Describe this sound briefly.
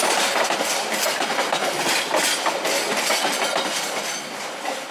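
Passenger train coaches rolling past over track switches and rail joints, the wheels clacking in a rapid, irregular series.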